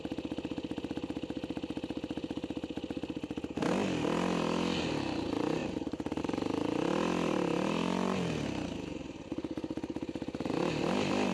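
Small dirt bike engine idling with a steady rapid pulse, then revving up about three and a half seconds in and rising and falling in pitch as the bike rides off. It eases off briefly about eight and a half seconds in, then revs again near the end.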